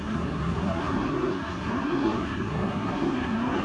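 Dodge Ram SRT-10's 8.4-litre Viper V10 held at high revs during a burnout, rear tyres spinning. The engine note swells and dips repeatedly as the throttle is worked.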